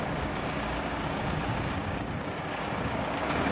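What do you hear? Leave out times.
1989 Michigan L70 wheel loader's diesel engine running as the machine moves and works its raised bucket.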